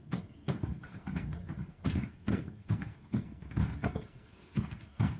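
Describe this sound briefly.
A wooden pestle pounding dry crumbly lumps in an aluminium pot.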